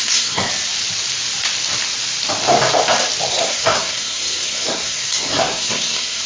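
Carrots, green beans and onion sizzling in butter in a nonstick frying pan, a steady hiss. A few light clicks and short knocks come through, most of them around the middle.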